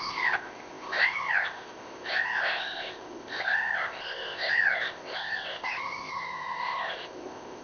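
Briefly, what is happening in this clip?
Newborn Ragdoll kittens mewing.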